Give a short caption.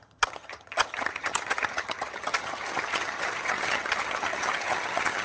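A slow clap from one audience member.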